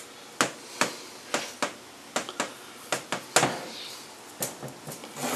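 A dozen or so irregular light clicks and knocks as a differential's crown wheel and carrier are turned and handled on a steel workbench; the loudest knock comes a little past halfway.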